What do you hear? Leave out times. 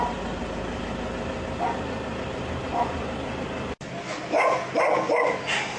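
Puppies giving faint short yelps over a steady low hum. After a sudden cut, a dog barks loudly in quick runs of two to four barks.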